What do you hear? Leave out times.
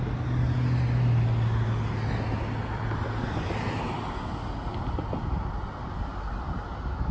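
Road traffic noise from vehicles passing on the overpass.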